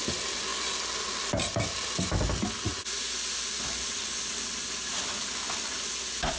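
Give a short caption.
Onion and tomato masala sizzling in the stainless steel inner pot of an Instant Pot on sauté, stirred with a wooden spoon that scrapes and taps against the pot.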